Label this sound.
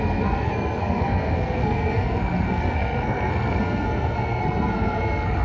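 metro train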